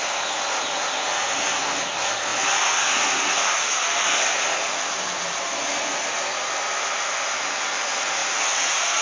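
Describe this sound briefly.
Corded angle grinder with a wire wheel, its guard removed, running steadily against the cylinders of a cast-iron Mopar 400 engine block, scouring corrosion off the bores and the stuck piston tops; the wheel's pitch and scraping shift as it is pressed into the metal.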